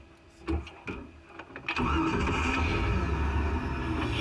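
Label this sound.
vehicle engine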